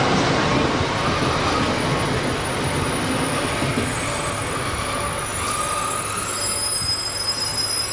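JR Hokkaido 789 series electric limited express running through a station at speed: a steady loud rush and rumble of wheels on the rails that slowly eases off.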